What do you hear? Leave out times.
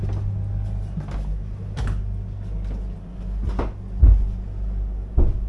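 Several short knocks and thumps over a steady low hum.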